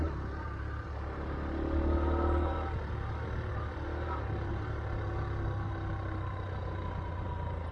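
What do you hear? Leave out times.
Motorcycle engine running while riding along a road.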